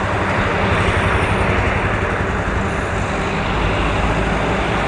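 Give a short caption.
City street traffic, vehicles passing in a steady wash of noise.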